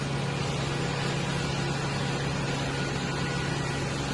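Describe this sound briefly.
Circular sawmill running, its large blade sawing featheredge siding boards from a log on the carriage, over a steady low hum.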